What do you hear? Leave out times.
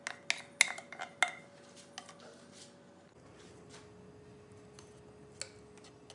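A wooden spoon scrapes and taps, with many irregular clicks, against a ceramic plate and a clay cooking pot as chopped onion is pushed into the pot and stirred.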